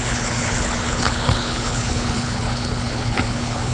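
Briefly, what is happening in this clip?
AZL Z scale PRR E8A diesel locomotive models running on the track: a steady low hum and hiss.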